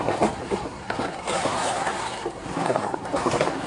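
Thickened sugar syrup simmering in a frying pan: faint, irregular soft ticks and crackle.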